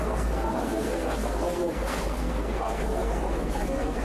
bratislava, market at zilinska street - market atmosphere VII